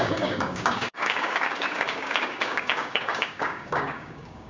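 Audience applauding, starting loud and dying away near the end, with a brief sharp dropout about a second in.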